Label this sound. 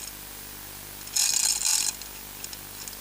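chain hoist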